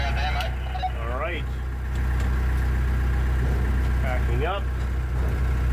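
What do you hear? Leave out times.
Engine of a forklift-type lifting machine idling steadily, heard from inside its cab.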